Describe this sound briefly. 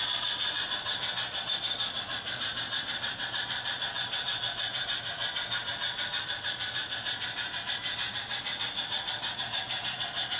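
Model railroad freight train rolling along its track.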